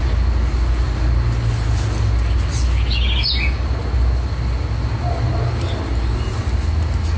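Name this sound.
bird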